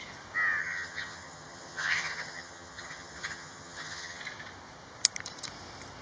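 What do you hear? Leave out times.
Vultures squabbling over a carcass, giving short harsh rasping calls.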